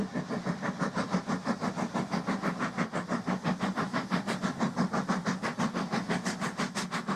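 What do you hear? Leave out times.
Avonside saddle-tank steam locomotive working hard with a heavy freight train, its exhaust beats sharp and distinct and getting slower and further apart.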